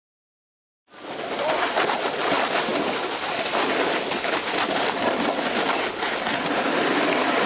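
Loud rushing noise of snowboards sliding over snow and wind on a camcorder microphone, starting suddenly about a second in after silence.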